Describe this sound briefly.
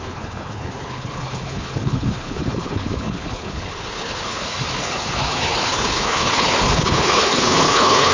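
Subaru Forester's flat-four boxer engine idling with the hood open.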